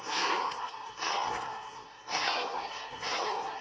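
A man breathing hard from the exertion of jump training: a forceful, noisy breath about once a second, four in all.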